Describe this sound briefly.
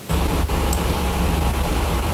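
Computer keyboard clicking: a few scattered key clicks.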